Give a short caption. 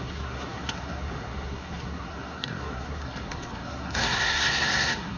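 A coin-change machine's bill acceptor drawing in a 100-yuan banknote.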